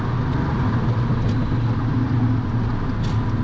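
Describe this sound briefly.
Turbodiesel car engine heard from inside the cabin, pulling at speed with a steady drone.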